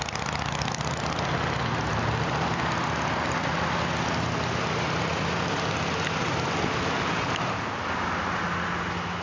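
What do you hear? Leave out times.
Road traffic from a nearby highway.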